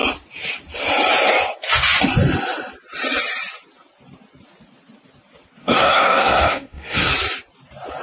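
A person breathing audibly: several breaths in and out, each about a second long, in two groups with a pause of about two seconds between.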